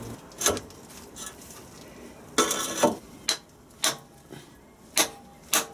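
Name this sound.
hammer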